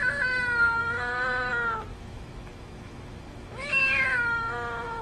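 A four-and-a-half-month-old kitten meowing twice, each a long drawn-out call of about two seconds, the second starting about three and a half seconds in. The kitten is not yet used to people, and the calls are taken as a sign that it is scared.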